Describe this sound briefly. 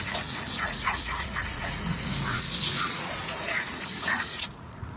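Garden hose spray nozzle jetting water into the metal cabinet and base pan of an older vertical PTAC, washing out built-up dirt.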